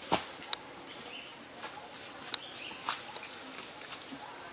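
Insects droning steadily at a high pitch, stepping slightly up in pitch about three seconds in, with a few faint scattered clicks.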